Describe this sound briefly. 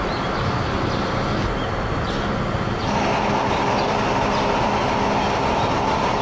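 Steady mechanical rumble and hum with several faint steady tones.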